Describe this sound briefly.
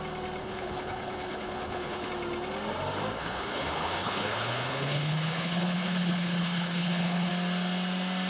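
Volkswagen 1.6-litre 8-valve four-cylinder petrol engine (BSE) idling steadily.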